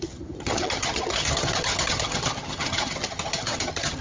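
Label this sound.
pigeon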